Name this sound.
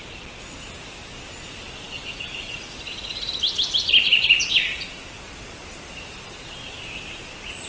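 songbird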